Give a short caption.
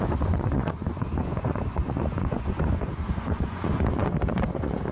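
The 350 small-block V8 of a 1979 Chevrolet C10, running through Flowmaster street mufflers, with heavy wind buffeting on the microphone.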